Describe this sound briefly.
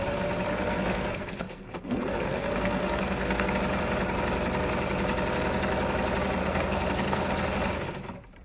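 Electric sewing machine running in long stretches. It stops briefly several times, and each time it starts again it spins up with a rising whine before settling to a steady pitch.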